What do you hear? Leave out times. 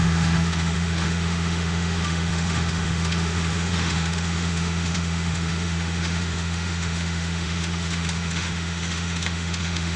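John Deere 1025R compact tractor's three-cylinder diesel engine running steadily under load, driving a rear-mounted rotary tiller through the garden soil. A steady hiss sits over the engine's low drone.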